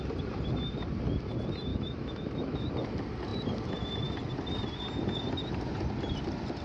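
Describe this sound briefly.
Bulldozer at work: a continuous diesel rumble with an irregular clatter of tracks and rock, and a faint high squeak on and off.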